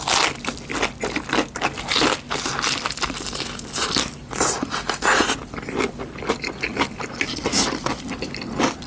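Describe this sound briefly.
Close-miked crunching and chewing of a battered, deep-fried stuffed chili pepper (Korean gochu-twigim), the crisp batter crackling with each bite and chew.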